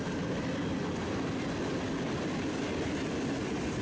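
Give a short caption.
Freight cars of a long mixed manifest train (tank cars, boxcars, covered hoppers) rolling past at speed, their steel wheels clattering and rumbling steadily and loudly on the rails.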